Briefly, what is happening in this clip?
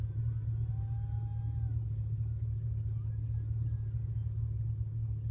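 Motorboat engine running steadily under way with a constant low drone, along with the rush of water and air.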